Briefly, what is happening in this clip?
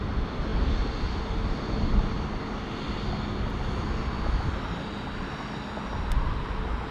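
A Bombardier CRJ-900 regional jet's two rear-mounted turbofans at takeoff thrust: a steady rushing rumble as the jet lifts off and climbs out.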